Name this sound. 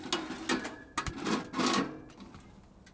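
metal clatter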